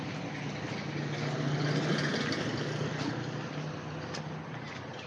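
A motor vehicle passing by, its engine hum and road noise swelling to a peak about one and a half seconds in and then fading away.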